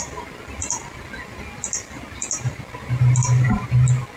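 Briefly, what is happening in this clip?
Computer mouse clicking at an irregular pace, single clicks and quick pairs, with a few soft low thumps among them.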